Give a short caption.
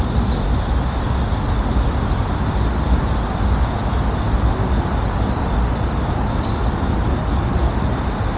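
Insects chirping steadily in a high band, over a steady low rumble.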